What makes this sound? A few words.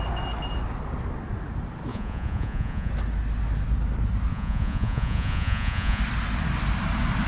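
crossing signal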